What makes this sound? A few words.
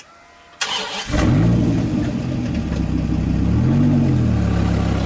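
car engine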